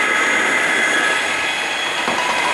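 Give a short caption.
A few light clicks.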